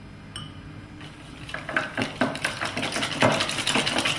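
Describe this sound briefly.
Wire balloon whisk beating a thick cream-cheese mixture in a metal mixing bowl.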